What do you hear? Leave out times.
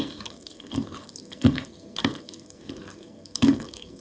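A hand squeezing and kneading raw chicken skin strips in a wet egg-and-flour batter in a plastic bowl.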